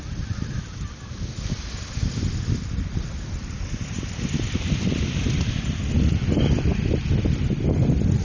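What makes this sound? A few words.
wind noise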